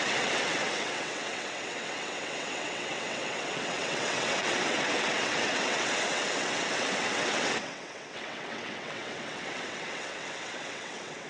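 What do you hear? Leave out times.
Ocean surf.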